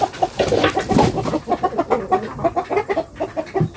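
Free-range chickens clucking over and over, short repeated calls. A brief burst of noise about a second in is the loudest moment.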